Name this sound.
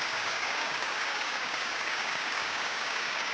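applause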